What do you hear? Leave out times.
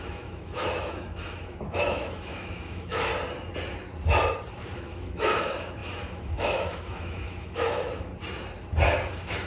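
A man breathing hard during exercise.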